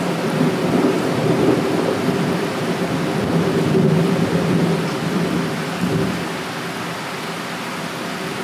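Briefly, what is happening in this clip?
Typhoon downpour falling steadily.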